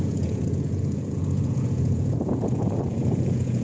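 Piston engine and propeller of a single-engine aerobatic plane running steadily at low power as the plane taxis on grass.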